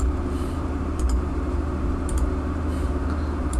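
A few scattered computer mouse clicks over a steady low electrical hum.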